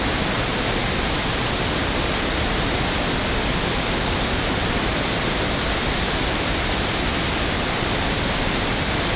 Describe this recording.
waterfall, Binaural recordings, Sony PCM D100+ Soundman OKM II